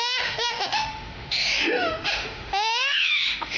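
Baby laughing in several high-pitched belly-laugh bursts, each falling in pitch, tailing off near the end.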